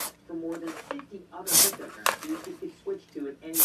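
Short hisses from an aerosol can of electrical contact cleaner sprayed through its straw, three brief bursts with the loudest near the middle and near the end, over a quiet voice.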